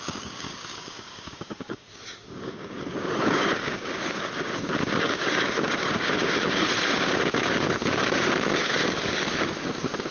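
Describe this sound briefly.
Large firework fountain (Jumping Jelly Beans) burning, a dense hiss of spark spray full of fine crackles.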